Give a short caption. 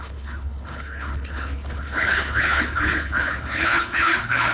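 Gloved hands smearing and patting spice paste onto a whole grass carp, small wet clicks over a low steady hum.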